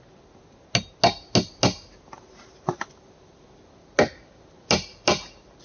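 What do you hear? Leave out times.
Hammer blows on wood: a few single strikes.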